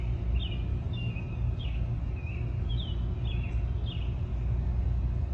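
A songbird singing a run of short, falling chirps, about two a second, that stops about two-thirds of the way through, over a steady low background rumble.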